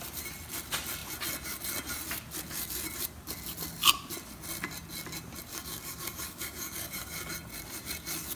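Small wire brush scrubbing rust scale out of the pad-clip seats on a brake caliper mounting bracket, in quick back-and-forth scratching strokes, so the new clips will sit down tight. A short metallic clink about three and a half seconds in.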